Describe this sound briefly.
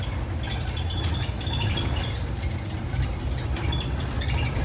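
Bus cabin sound on the move.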